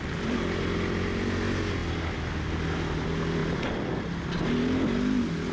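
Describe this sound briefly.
Dinli A450 quad's single-cylinder four-stroke engine running hard under load on a dirt track, revving up and dropping back again and again as the throttle is opened and closed.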